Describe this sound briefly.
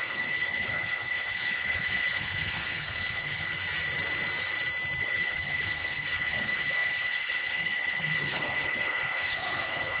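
Fiber laser marking machine marking a copper plate.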